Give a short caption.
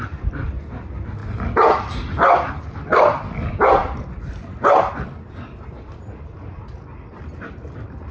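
A dog barking.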